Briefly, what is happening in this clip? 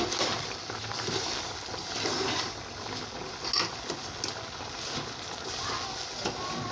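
Steel spoon scraping and knocking against the inside of a steel pot in irregular strokes while stirring roasted sesame seeds into thick jaggery syrup.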